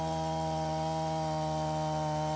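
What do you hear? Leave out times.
Husqvarna 445 two-stroke chainsaw with a ripping chain at full throttle, cutting steadily lengthwise through a log without bogging down. Its note sags slightly a couple of times under load.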